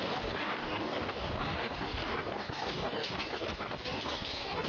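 Passenger train running at speed, heard from an open carriage window: a steady rumble of wheels on rails with a quick, uneven clatter of clacks.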